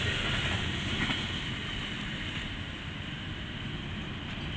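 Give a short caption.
Coal hopper cars rolling away on the rails.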